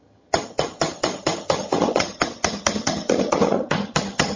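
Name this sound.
hammer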